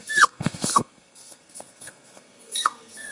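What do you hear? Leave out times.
Nursing puppies whimpering and squealing.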